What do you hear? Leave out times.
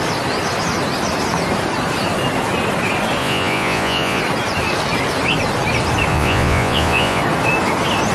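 Mountain forest ambience.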